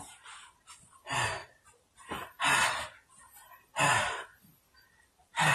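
A man breathing out hard in short huffs during an exercise workout, four of them roughly a second and a half apart.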